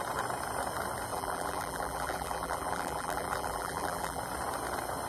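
Acetylene torch with a #1 tip burning steadily, an even rushing noise from the flame held on a silver ring's seam to heat it until the solder flows.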